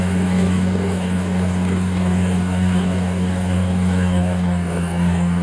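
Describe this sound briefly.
Kubota DC70Plus combine harvester's four-cylinder V2403 diesel running steadily under load while cutting and threshing lodged rice, with an even, low engine note.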